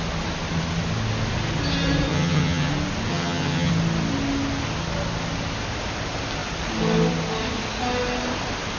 Ambient atmosphere, on a sunny afternoon in Auckland City.